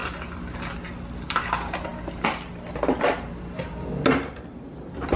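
Kitchen utensils and cookware clattering: a series of sharp clinks and knocks, the loudest about three and a half seconds in, over a steady low hum.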